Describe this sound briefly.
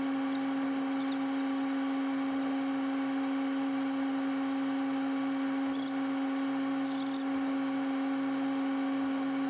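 Steady droning hum inside a vehicle cab, a strong even tone with its overtones.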